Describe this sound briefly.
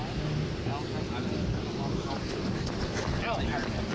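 Footsteps on asphalt under faint, distant voices of people talking.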